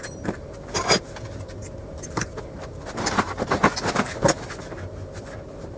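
Hands handling a cord and small metal fire-starter parts: scattered light clicks and rustles, with a busier run of clicks and rattles about three and a half to four and a half seconds in, over a faint steady hum.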